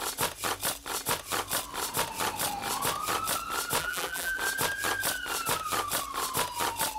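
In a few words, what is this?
footsteps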